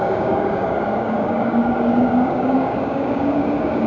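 Electric commuter train running through an underground station platform, with steady rumble and hiss from wheels and rails. Its traction motors whine, and the whine rises in pitch as the train speeds up.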